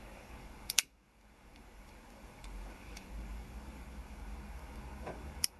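Victorinox Climber Swiss Army knife tools snapping on their backsprings: a sharp double click about a second in as the scissors fold shut, and another sharp click near the end as the large blade snaps open, with faint handling rustle between.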